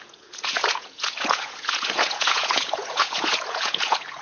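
Hiking boots splashing step after step through a shallow muddy puddle, water sloshing around each stride.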